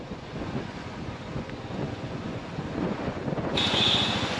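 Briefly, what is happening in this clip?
Wind rushing over a helmet camera's microphone while a motorcycle rides along a wet road, with a rapid low flutter underneath.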